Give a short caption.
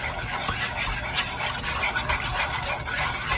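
Wire whisk stirring a thin milk-based sauce in a metal pot, with a steady run of light scrapes and clicks against the pan as the sauce is whisked until it thickens.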